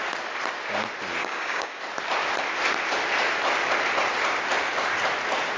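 Congregation applauding in a church sanctuary, with sharp claps from one person close to the microphone about three times a second during the first three seconds. The applause thins out near the end.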